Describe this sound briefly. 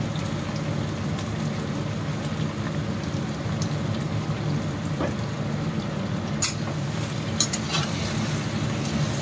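Prawns frying in hot oil in a kadai over a gas burner.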